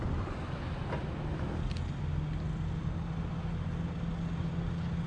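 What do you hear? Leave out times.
Honda ADV scooter's single-cylinder engine running at low, steady revs as the bike slows.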